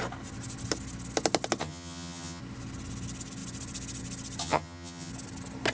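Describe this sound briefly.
Hand scrubbing and wiping on a semi truck cab's floor and door step.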